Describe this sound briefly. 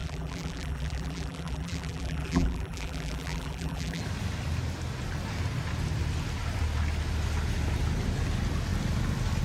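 Steady rain falling on a wet street.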